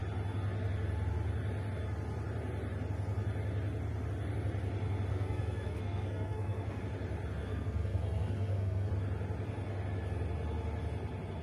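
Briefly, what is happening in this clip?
Locomotive-hauled passenger train rolling slowly through a station, heard from aboard.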